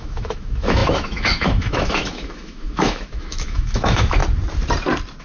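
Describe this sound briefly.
Irregular footsteps crunching through dry undergrowth and debris.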